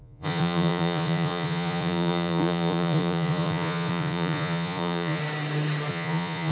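Random orbit sander with a dust-extraction hose attached, running steadily on a wooden tabletop to strip the old finish. It starts abruptly about half a second in and gets louder near the end.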